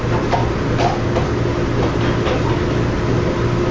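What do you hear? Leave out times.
Steady hum of a commercial dish machine running, with scattered knocks and clatter of plastic dish racks and dishware being handled.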